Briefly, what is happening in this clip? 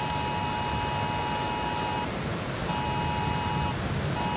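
Emergency Alert System two-tone attention signal from a TV, beeping in five pulses over steady rain and low rumbles of thunder.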